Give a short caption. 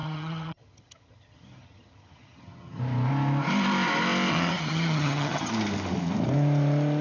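Three rally cars, one after another, driving hard through a gravel-stage bend, each engine revving up and down in pitch as it passes, among them a BMW E30 M3's four-cylinder. The passes are cut together, each breaking off suddenly.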